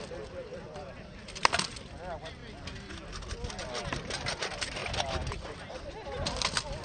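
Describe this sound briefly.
Rattan swords striking shields and armour in armoured combat.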